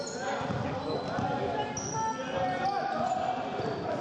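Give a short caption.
Basketball game sounds echoing in a large sports hall: a ball bouncing on the court floor, sneakers squeaking, and players and spectators calling out.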